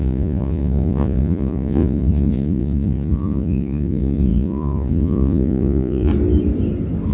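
Square sheet of paper being folded by hand on a wooden table: soft rustles and short crackles as fingers press creases and slide the flaps, over a steady low background hum. A few brief faint chirps sound now and then.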